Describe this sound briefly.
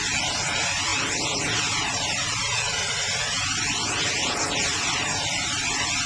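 Steady rushing of a fast, white-water river.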